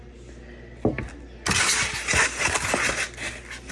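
A single sharp knock about a second in, then the crinkling and rustling of clear plastic wrapping being handled and pulled open.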